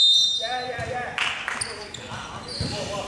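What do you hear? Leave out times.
Indoor basketball game: a ball bouncing on the hardwood court, sneakers squeaking in short high chirps, and players shouting, all echoing in a large sports hall.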